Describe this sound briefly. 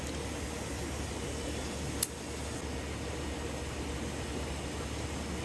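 Steady low mechanical hum of background machinery.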